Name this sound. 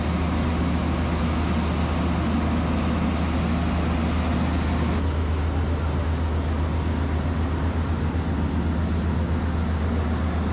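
drilling rig engine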